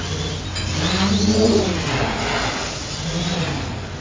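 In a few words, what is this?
quadcopter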